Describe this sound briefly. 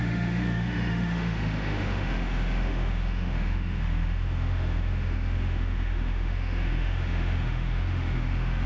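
A 2007 Suzuki GSX-R750's inline-four engine, with its stock exhaust, idling steadily after starting right up and running fine.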